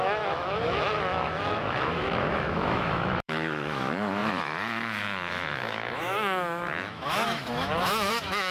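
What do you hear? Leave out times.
Several motocross dirt bike engines revving hard on the track, their pitch rising and falling quickly with the throttle as they ride over bumps and jumps.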